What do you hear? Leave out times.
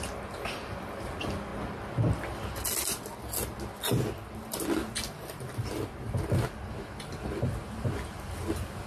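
Two people eating rice and smoked fish with their fingers: chewing and lip smacking.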